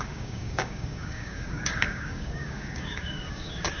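Yellow skipping rope slapping the ground a few times at an uneven pace, four sharp clicks spread over the few seconds, with crows cawing in the background.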